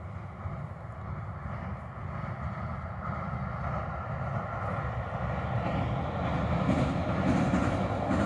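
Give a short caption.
A train crossing a steel girder railway bridge.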